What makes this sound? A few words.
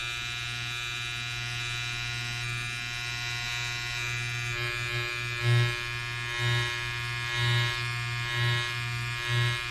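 hair clippers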